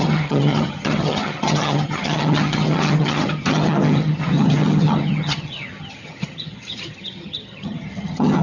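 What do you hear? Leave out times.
Repeated scraping and rustling strokes from a brush spreading glue over a thin tin freezer liner sheet, with the sheet being handled.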